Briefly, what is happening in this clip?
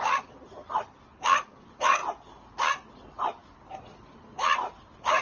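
French bulldogs barking during play.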